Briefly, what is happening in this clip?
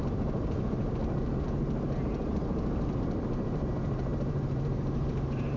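Light helicopter's engine and rotor running steadily in low flight, heard inside the cockpit: a constant drone with a strong low hum under it.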